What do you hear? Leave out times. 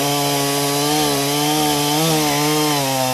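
Two-stroke chainsaw cutting through a tree trunk.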